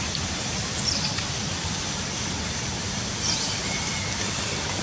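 Outdoor ambience: a steady low rumble and hiss, with a few faint, short high bird chirps.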